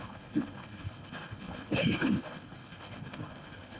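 A single short cough about two seconds in, in an otherwise near-silent pause.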